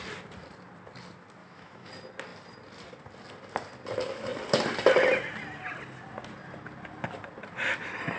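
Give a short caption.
A plastic cup knocked and pushed about on a hardwood floor by a border collie puppy trying to get food out of it.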